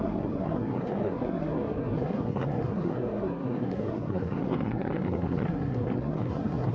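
Wind buffeting the camera's microphone as it moves along with a skier, a steady rumbling rush, with faint scrapes of skis running on groomed snow.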